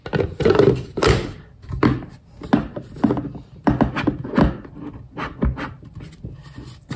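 Plastic parts of a cat water fountain being handled and fitted together: the lid and pump tower knocking and clicking into the reservoir, a series of irregular clacks with the loudest about half a second in.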